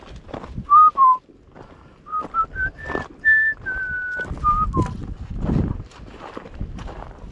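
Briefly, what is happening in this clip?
Footsteps crunching on a gravel and rock trail.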